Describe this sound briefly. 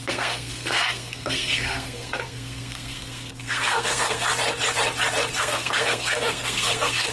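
A spoon scraping and stirring a butter-and-flour roux in a cast iron skillet, with the roux sizzling as it cooks.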